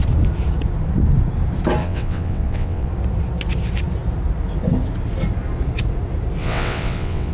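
Steady low rumble of traffic, with scattered clicks and knocks of handling and a hiss about a second long near the end.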